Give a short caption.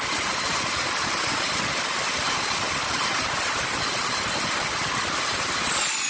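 Jet engine running with a steady rushing noise and a thin high whine.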